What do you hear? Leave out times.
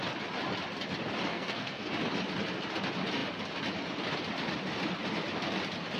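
Heavy rain pouring down in a loud, steady, dense hiss of drops splashing on a concrete floor and wall.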